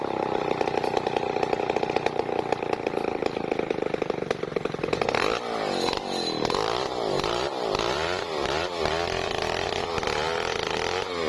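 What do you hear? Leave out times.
Home-built chainsaw running under load as it rips an albasia log lengthwise, its engine note steady with a slight waver.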